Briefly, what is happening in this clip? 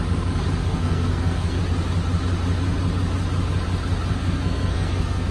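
1988 GMC Suburban's engine idling steadily.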